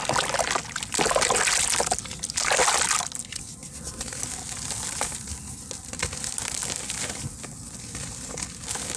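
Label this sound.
water sloshing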